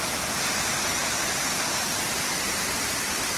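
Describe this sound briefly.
Waterfall cascading over rock into a pool, a steady rush of falling water.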